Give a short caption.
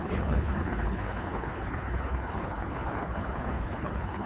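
Outdoor city ambience.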